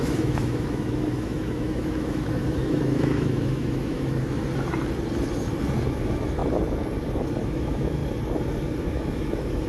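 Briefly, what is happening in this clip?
Motorcycle engine running under way in city traffic, a steady low drone whose pitch shifts a little with the throttle, with the noise of surrounding traffic.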